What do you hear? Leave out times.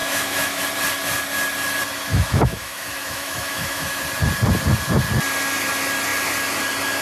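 Hair dryer blowing steadily with a faint whine while a cat's wet fur is dried after a bath.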